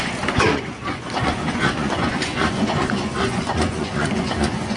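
Fairbanks-Morse 15-25 hp tractor's engine running, low and steady, with a single sharp knock about half a second in.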